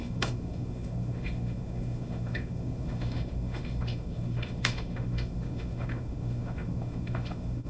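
A person chewing a mouthful of cheeseburger, with many small wet mouth clicks and smacks throughout, over a steady low hum.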